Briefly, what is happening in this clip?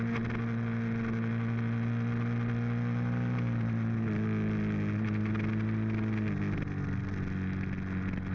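Ducati 1098S's V-twin engine under hard track riding.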